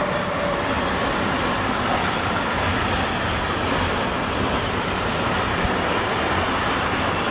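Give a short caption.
Long electric-hauled intermodal freight train, truck trailers on pocket wagons, rolling past at close range.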